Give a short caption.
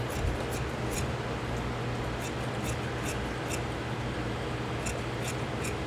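Large tailor's shears cutting pinstriped suit-trouser fabric along a marked line.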